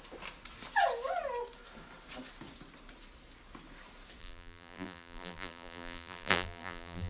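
A dog whines once, briefly, with a wavering pitch about a second in. Near the end there is a sharp knock followed by some rustling.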